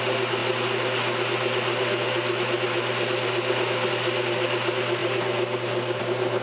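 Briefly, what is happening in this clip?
1968 Kenmore top-load washer agitating a load: a steady motor and drive hum under the splash and swish of water churning in the tub.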